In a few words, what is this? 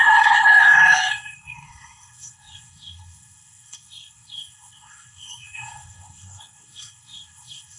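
rooster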